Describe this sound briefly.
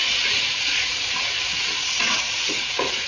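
Sliced shallots, garlic and tomato wedges sizzling in a hot nonstick pan with no oil, a steady high hiss.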